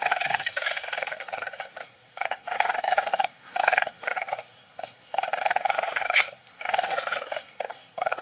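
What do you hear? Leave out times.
Weasel trilling.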